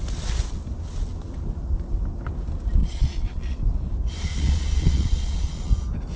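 Air hissing in several pushes, the last about two seconds long, as a packraft is topped up through its inflation valve, over steady wind rumble on the microphone.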